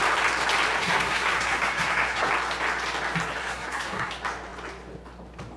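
Audience applauding: many hands clapping together, which thins out and dies away over the last couple of seconds.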